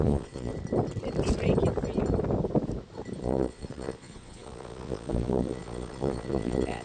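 Indistinct, muffled voices, with wind buffeting the microphone at the start.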